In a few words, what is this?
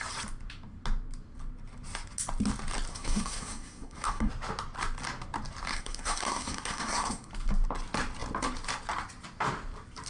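card pack wrapper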